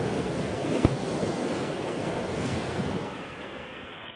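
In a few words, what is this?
ocean waves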